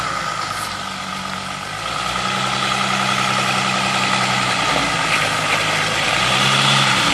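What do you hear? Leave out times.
Jeep Grand Cherokee CRD's V6 turbo-diesel running at low revs as it crawls off-road, the revs rising briefly several times under throttle.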